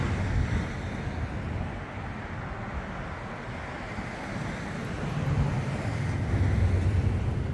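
Traffic on a town street: steady road noise from vehicles, easing in the middle and growing louder again in the second half as a vehicle passes, then cutting off suddenly just before the end.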